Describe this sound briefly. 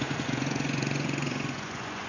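Jet engines of a Boeing 787 airliner on its landing rollout.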